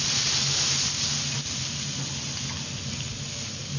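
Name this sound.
frying food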